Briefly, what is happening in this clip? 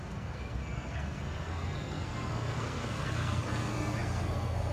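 Orion VII Next Generation city bus pulling away, its engine rumble building as it passes.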